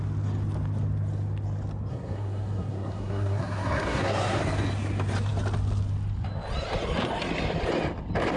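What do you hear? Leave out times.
Traxxas UDR 1/7-scale RC desert truck with a brushless motor, driven on 4S over rough, rutted dirt: its motor and tyres on the bumps, heard from the transmitter under a steady low hum.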